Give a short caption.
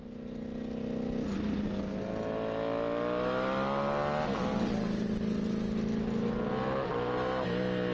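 Ducati Panigale V4 SP2's 1,103 cc Desmosedici Stradale V4 accelerating hard through the gears, its pitch climbing and dropping back at each upshift.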